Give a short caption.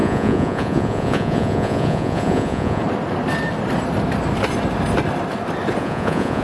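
M62-series diesel locomotives.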